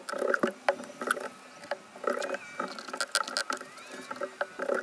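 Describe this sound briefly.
Notched steel trowel scraping and combing thinset mortar across cement board, with irregular scrapes and short clicks and knocks as large tiles are set down into the mortar.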